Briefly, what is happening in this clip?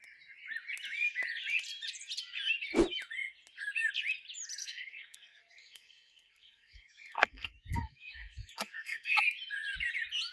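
Small songbirds chirping and singing in three long stretches, with scattered sharp clicks and a few low knocks in between.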